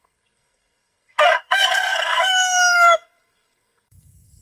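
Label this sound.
rooster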